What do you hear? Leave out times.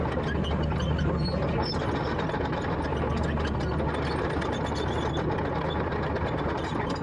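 Hydraulic excavator's diesel engine running steadily, with scattered knocks and clanks of metal throughout.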